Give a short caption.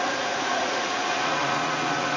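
Steady din of running machine-shop machinery, CNC machining centres: a constant hum with several steady whining tones.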